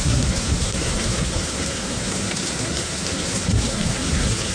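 Rain pattering, with fine drop ticks over a steady low rumble, and one dull thump about three-quarters of the way through.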